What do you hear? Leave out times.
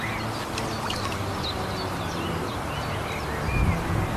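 Small birds chirping, many short high calls throughout, over a steady outdoor rumble of wind-like noise.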